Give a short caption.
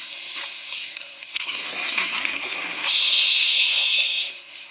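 Scuba diver breathing underwater through a regulator: a rush of exhaled bubbles.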